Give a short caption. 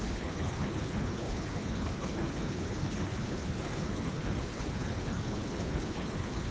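Water pouring over a low concrete weir into a pool: a steady, even rush of falling water.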